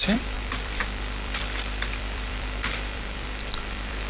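Computer keyboard typing: a handful of scattered, separate keystrokes.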